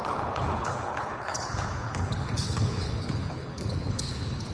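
A basketball being dribbled on a gym floor, a series of sharp bounces, with short high squeaks of sneakers as players move and cut.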